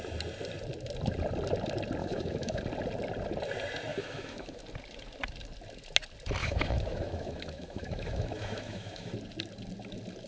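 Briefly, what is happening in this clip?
Muffled underwater water noise through a GoPro housing.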